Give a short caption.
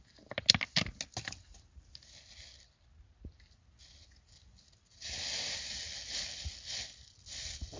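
Rustling and tearing noises with scattered sharp clicks: a patchy start.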